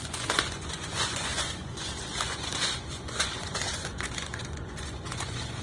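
A strip of small plastic bags of diamond-painting drills crinkling as it is handled, with irregular crackles throughout.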